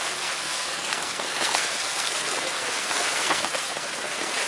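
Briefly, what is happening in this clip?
Water rushing and splashing along the hull of a motorboat under way, with a faint steady engine hum underneath.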